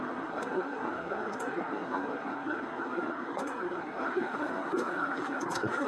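Steady hiss of an open microphone's background noise, with faint ticks about once a second.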